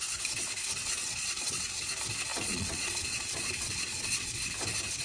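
600-grit sandpaper wrapped around a Chevy 4.3L V6 crankshaft journal, spun back and forth by a string to lightly polish the journal. The result is a steady rubbing hiss in rapid, even strokes.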